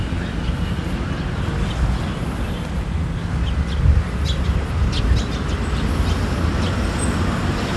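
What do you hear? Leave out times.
Outdoor traffic ambience: a steady low rumble of vehicle engines going by.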